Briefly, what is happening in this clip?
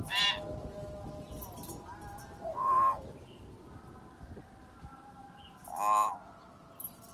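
Common hill myna calling.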